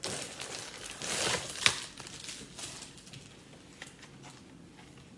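Plastic bubble mailer rustling as it is handled and opened and a phone-case package is pulled out, with one sharp click about one and a half seconds in. For the rest of the time there are only faint handling sounds.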